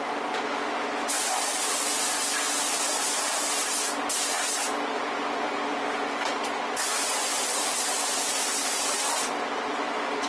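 HVLP spray gun hissing in three bursts as the trigger is pulled for each pass, spraying high-build urethane primer: a long burst, a short one, then another long one, over a steady hum.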